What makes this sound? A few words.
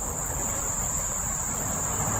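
room tone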